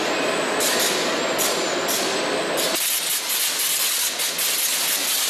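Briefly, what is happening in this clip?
Conveyor machinery on a date-packing line running with a steady mechanical noise and frequent light clicks and knocks.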